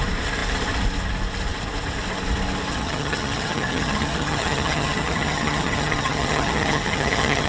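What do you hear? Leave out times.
Kubota DC-70 Plus combine harvester's diesel engine and threshing machinery running steadily with a low drone as it cuts standing rice.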